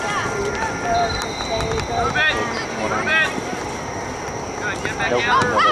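Distant shouts and calls from a lacrosse field: short calls around the middle and more voices near the end, over a steady high whine.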